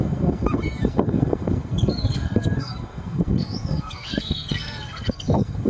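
Gulls flapping their wings close by in a flurry of quick, soft beats as they hover around, mixed with high, bending gull calls that come thickest about four to five seconds in.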